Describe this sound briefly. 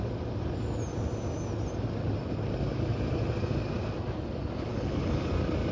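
Yezdi Adventure's single-cylinder engine running as the motorcycle is ridden along at a steady pace, mixed with road and wind noise.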